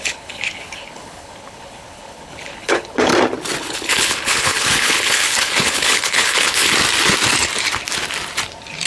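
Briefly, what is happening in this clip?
Crumpled newspaper and bubble-wrap packing crinkling and rustling as hands dig through a box, in several long bouts. Between the bouts come scattered sharp clicks and clinks of hard plastic Transformers toys being handled.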